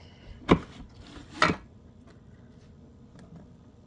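Two sharp knocks about a second apart from a spoon striking kitchenware as solid coconut oil is scooped into a stainless steel mixing bowl, followed by faint handling sounds.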